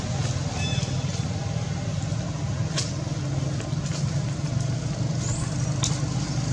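A steady low motor hum, like an engine running nearby, with a few faint short ticks over it.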